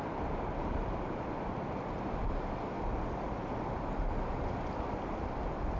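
Steady rush of ocean surf and swell around a pier, with wind buffeting the microphone in deep gusts, strongest about two and a half and four seconds in.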